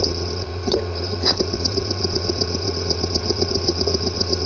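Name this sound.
hard drive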